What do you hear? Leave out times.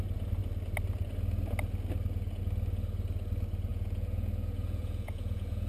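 Motorcycle engine running steadily at low road speed, heard from on the bike, its low hum even throughout.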